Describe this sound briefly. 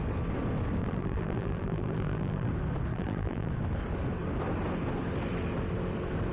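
Rusi Bantul motorcycle riding along at road speed, its engine running with a slowly rising and falling pitch under heavy wind noise on an action camera's built-in microphone.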